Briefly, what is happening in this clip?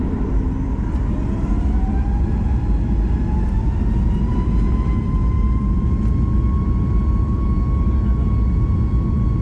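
Boeing 737 MAX 8's CFM LEAP-1B jet engines spooling up to takeoff thrust, heard from inside the cabin beside the wing.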